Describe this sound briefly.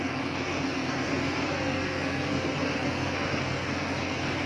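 Rice milling unit running: a steady, loud mechanical drone with a constant low hum and no change in pace.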